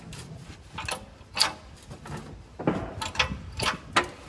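Hydraulic transmission jack being pumped by hand, a series of irregular metallic clicks and knocks, more of them in the second half, as it lifts the transmission slightly to line up the crossmember bolts.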